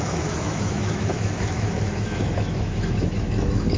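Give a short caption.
1956 Pontiac Hy-Rail car rolling along railroad track, its engine running and growing steadily louder as it approaches and passes overhead.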